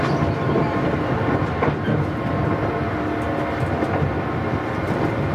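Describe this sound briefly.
JR West 117 series 100-subseries electric train running, heard from inside the car: a steady rumble with the traction motors' hum and several steady tones, and wheels clicking over rail joints.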